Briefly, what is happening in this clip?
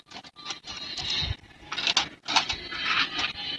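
Thin bamboo sticks rustling and clicking against one another as hands push and adjust them around a ring, in light, irregular taps and scrapes.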